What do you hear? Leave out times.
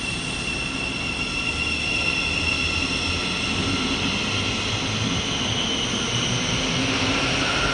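Great Northern Class 717 electric multiple unit moving through the station, its traction motors giving a high electric whine of several steady tones over a low rumble of wheels on rail, growing gradually louder.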